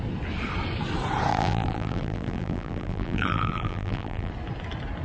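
Steady low rumble of wind and road noise while riding a bicycle, with a motor vehicle passing about one and a half seconds in.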